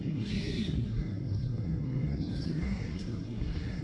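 Outdoor ambience picked up by a phone's built-in microphone: a steady low background rumble, with faint bird calls about half a second in and again around two and a half seconds.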